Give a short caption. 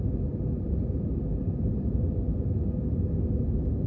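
Airbus A320 cabin noise during the climb, heard inside the cabin over the wing: a steady low rumble of engines and airflow with a steady hum on top.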